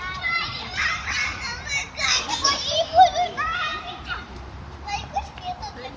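Toddlers' high voices chattering and calling out while they play, loudest about three seconds in.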